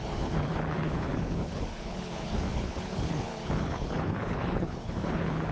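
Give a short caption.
A steady mechanical hum holding one low pitch, with wind buffeting the microphone.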